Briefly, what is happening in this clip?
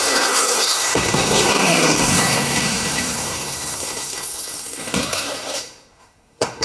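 Angle grinder running with a steady whine as it cuts lengthwise into a welded steel fillet-joint sample, so the weld penetration can be inspected.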